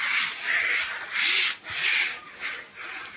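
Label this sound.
pen on paper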